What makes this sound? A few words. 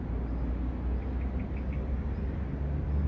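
rumble and bird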